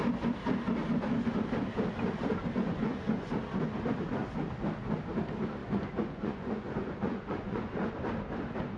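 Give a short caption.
Steam locomotive hauling a train of coaches past at close range.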